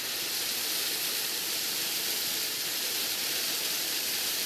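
Hot spring water pouring steadily down a chute and splashing into the pool below: a loud, even rush of falling water.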